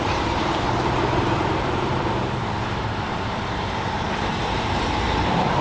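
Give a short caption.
A motor running steadily, its low pitch drifting up and down.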